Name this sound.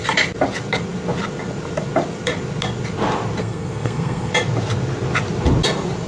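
mixing bowl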